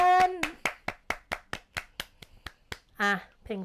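Two people clapping their hands in a steady run of about five claps a second, stopping about three seconds in.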